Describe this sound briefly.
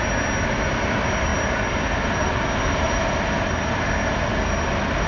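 Gas-turbine engines of a Boeing Jetfoil high-speed passenger hydrofoil running with a steady, jet-like whine.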